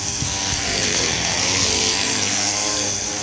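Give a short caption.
Gas string trimmer (weed eater) engine running throughout, its pitch dropping and climbing again a few times as the throttle is let off and opened while cutting.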